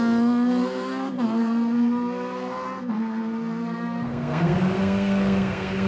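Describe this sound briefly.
Honda Civic race car's four-cylinder engine pulling hard at high revs. Its pitch climbs steadily and drops sharply at each gear change, several times over.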